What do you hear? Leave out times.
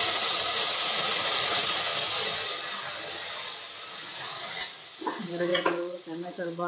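Sliced onions, tomatoes and green chillies sizzling as they fry in an aluminium pressure cooker, stirred with a metal spoon that scrapes and knocks against the pot.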